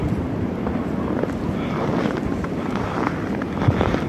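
Footsteps creaking and crunching in deep, fresh snow.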